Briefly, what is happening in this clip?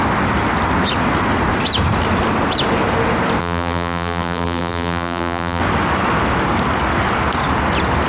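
House sparrows chirping in short, scattered calls over a steady rush of water.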